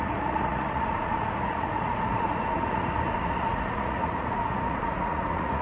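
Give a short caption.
Interior running sound of a Sapporo Municipal Subway 9000-series train on the rubber-tyred Tōhō Line, travelling through the tunnel between stations.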